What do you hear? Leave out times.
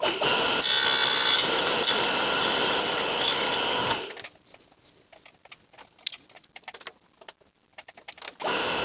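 Clarkson Mk1 tool and cutter grinder's wheel grinding a steel gearbox selector dog, in three short passes.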